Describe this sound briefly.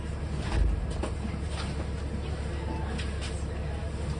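City bus cabin while the bus stands still.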